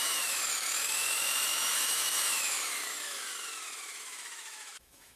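A power saw running with a loud whine; its pitch dips briefly about a second in, then holds. From about three seconds in it winds down, falling in pitch and fading, until it cuts off suddenly.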